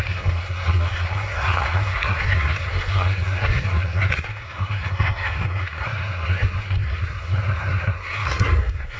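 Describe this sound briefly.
Seawater splashing and rushing over a surfboard-mounted camera as the surfer paddles through whitewater. There is a steady low rumble from water and wind buffeting the housing, with many sharp splashes.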